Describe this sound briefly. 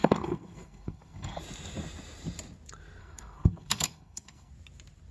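Hands handling the plastic cable retainer and power valve cables at the servo: scattered small clicks, rattles and rubbing.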